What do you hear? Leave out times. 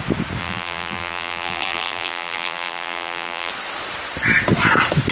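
Outdoor ambience with a steady high-pitched hiss.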